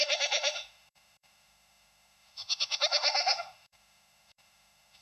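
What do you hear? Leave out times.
Goats bleating.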